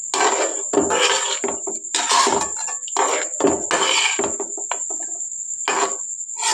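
A metal spoon stirring and scraping through thick chicken curry gravy in a metal pot, in a series of irregular strokes against the pot.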